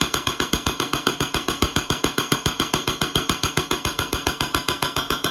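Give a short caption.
A Tesla coil firing sparks in a rapid, even train of sharp snaps.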